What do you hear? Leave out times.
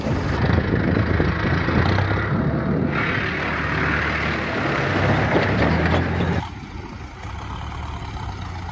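Mahindra Arjun Novo 605 tractor's diesel engine running as the tractor drives through shallow water, with water churning around the wheels.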